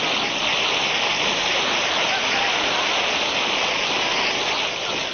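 Water pouring down in a steady, heavy rush, stopping near the end.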